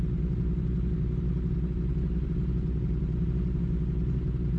Sound effects > Other mechanisms, engines, machines
clip prätkä (13)
Supersport, Motorcycle, Ducati